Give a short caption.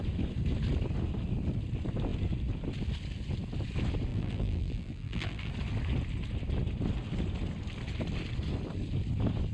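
Wind buffeting the microphone of a mountain biker's action camera, over tyre noise and frequent small knocks and rattles from the bike riding a rough, muddy grass track.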